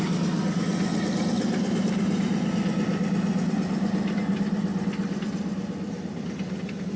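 Steady low engine drone, a little louder in the middle and easing off toward the end.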